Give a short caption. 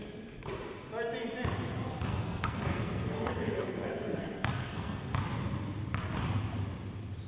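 A basketball bouncing and being dribbled on an indoor gym floor, in repeated sharp knocks, under indistinct shouting and chatter from the players.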